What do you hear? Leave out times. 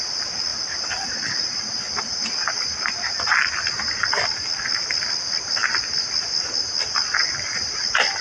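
Insects trilling steadily at a high pitch.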